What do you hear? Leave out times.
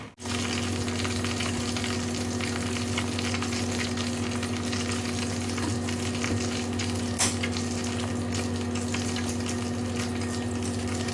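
Pork belly frying in a stainless steel pan of reused oil.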